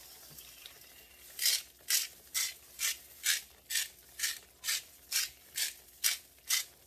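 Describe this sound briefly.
A hand-twisted salt mill grinding salt into a pan of tomato sauce.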